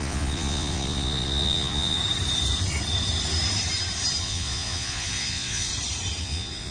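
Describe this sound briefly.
Double-stack container train of well cars rolling past close by: a steady low rumble of wheels on rail.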